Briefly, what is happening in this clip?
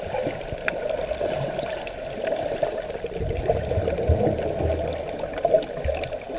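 Muffled underwater water noise picked up by a GoPro held just below the surface: water sloshing and gurgling, with irregular low bumps.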